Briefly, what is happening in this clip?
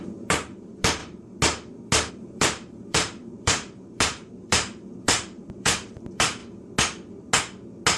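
Wooden mallet striking the back of a hatchet to drive it down through a short firewood log, splitting slabs off its sides.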